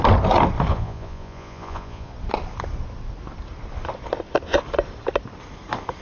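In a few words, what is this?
door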